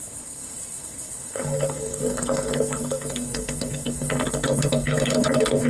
fountain, water, Auvergne, Puy-de-dôme, night, insects
Saint-Pierre-la-Bourlhonne, France, 17 August